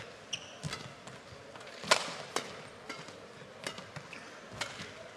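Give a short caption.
Badminton rally.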